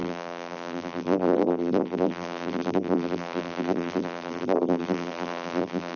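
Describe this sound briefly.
Wind blowing across the microphone, an uneven rushing noise with frequent crackles and knocks.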